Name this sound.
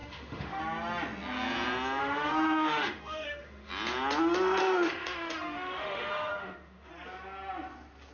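calf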